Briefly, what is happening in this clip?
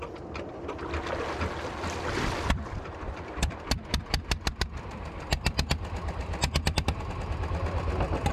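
Small wooden fishing boat's engine running as the boat moves off: a steady low drone.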